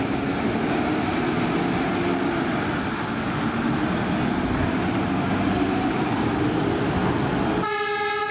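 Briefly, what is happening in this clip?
German two-tone emergency-vehicle sirens (Martinshorn) alternating between a high and a low note. After a sudden cut there is a stretch of engine and road noise with a slowly rising engine tone and no siren.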